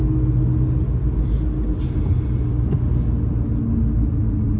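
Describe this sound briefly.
Steady low rumble of a car driving on a wet road, heard from inside the cabin: engine and tyre noise.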